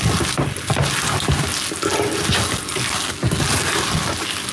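Thick turn cornmeal with vegetables being stirred and turned in a stainless steel pot: a faint stirring noise with a few light knocks, the loudest about a second in.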